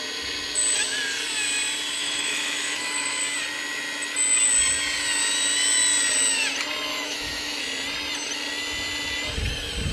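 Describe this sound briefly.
Electric-driven hydraulic pump of a Kabolite 336 RC hydraulic excavator whining steadily, the high whine wavering up and down as the boom and bucket are worked.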